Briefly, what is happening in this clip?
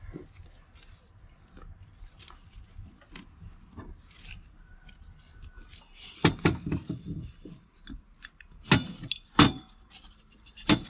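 Handling noise as a strap and buckle are worked around a Campingaz gas bottle in a cramped wooden storage compartment: rubbing and scattered clicks and knocks.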